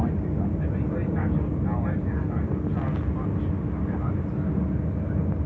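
Steady rumble of a moving passenger train heard from inside the carriage, with a faint steady hum over it.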